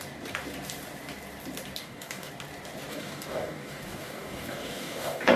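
Rodents scrabbling over a plastic bucket trap and its wire fan-guard cover: faint scattered pattering and clicks of claws on plastic and metal. A louder brief scrape or knock comes near the end.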